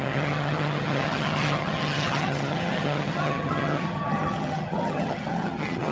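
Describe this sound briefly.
Racing ATV engines revving hard as they climb a dirt hill.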